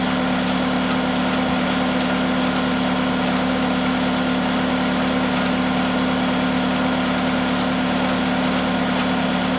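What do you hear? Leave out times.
The carrier machine's engine running steadily while it hydraulically drives the rotor of an Alamo DCHR rotary ditcher, the rotor spinning freely in the air without cutting. A steady, even drone with no change in speed.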